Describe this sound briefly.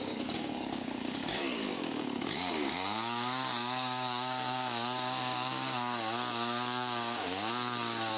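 Stihl chainsaw running and revving up and down over and over as it cuts into a fallen coconut trunk.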